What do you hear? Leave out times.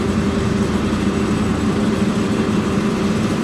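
The engine of an approaching rail maintenance-of-way vehicle, running steadily out of sight with an even hum.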